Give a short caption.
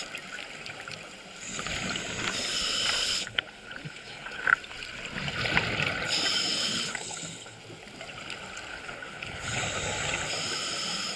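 Scuba regulator breathing underwater: a hissing inhalation.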